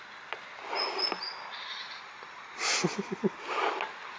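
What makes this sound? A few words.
outdoor ambience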